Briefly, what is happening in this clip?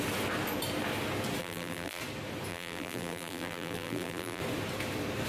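A gym bag's contents being dumped and pushed around on a tabletop: plastic supplement tubs and other items clattering and knocking, with the rustle of the bag's fabric.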